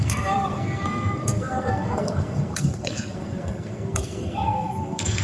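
Badminton rackets striking shuttlecocks in a multi-shuttle feeding drill: about six sharp hits, roughly one every second or so, with short high squeaks between them.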